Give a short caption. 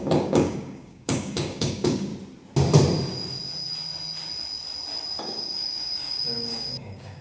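Small hammer tapping nail-in cable clips into the wall to fix a fibre-optic drop cable.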